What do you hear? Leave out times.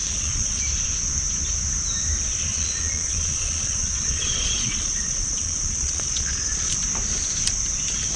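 A steady, high chorus of crickets, with a low rumble underneath and a few faint clicks.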